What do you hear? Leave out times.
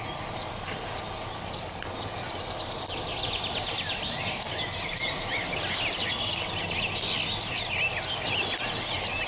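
Several birds singing together, a dense chorus of chirps and trills.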